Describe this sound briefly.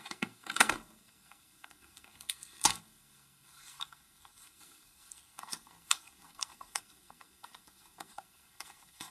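A hair clipper's clear hard plastic case being handled and opened: a scattered run of sharp plastic clicks and taps.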